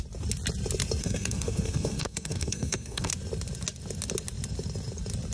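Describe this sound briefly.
Wood campfire crackling.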